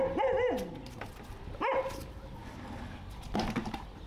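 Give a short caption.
Dog barking.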